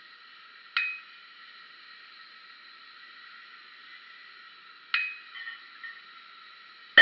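Hand hammer striking a curved chisel on a red-hot 3 mm steel flower blank on an anvil, cutting veins into the petals: a single ringing strike about a second in, another with a couple of light taps after it about two-thirds through, then two loud ringing blows near the end. A faint steady hiss runs underneath.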